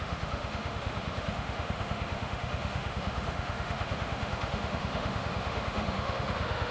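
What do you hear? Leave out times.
The diesel engine of a two-wheel Chang Tuo power tiller running steadily with a fast, even chug as the tiller works the soil.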